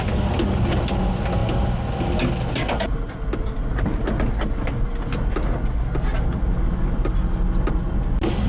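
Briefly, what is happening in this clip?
Daihatsu Hijet mini-truck's 660cc three-cylinder carbureted engine running as the truck drives over a rough dirt trail, heard from inside the cab, its note rising and falling. There are frequent knocks and rattles from the cab bouncing over the bumps.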